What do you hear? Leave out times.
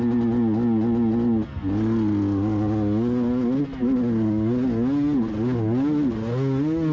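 Dirt bike engine revving up and down again and again.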